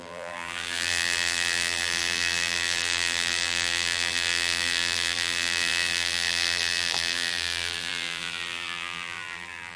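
Altendorf F45 sliding table saw switched on: the saw blades spin up with a rising whine over about a second, then run at a steady high whine with a hiss of air. A click comes about seven seconds in, and then the whine falls in pitch and fades as the blades wind down to a stop.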